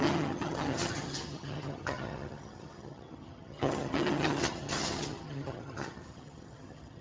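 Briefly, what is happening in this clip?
Mechanical guillotine shear cutting sheet steel.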